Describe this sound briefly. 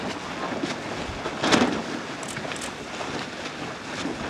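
Wind buffeting the microphone over choppy water, with water splashing and lapping around windsurf boards.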